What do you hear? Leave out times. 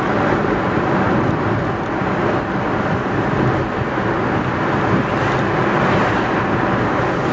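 A moving car's steady road and tyre noise, with engine hum underneath.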